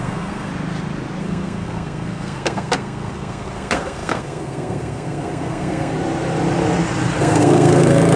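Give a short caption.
Road traffic.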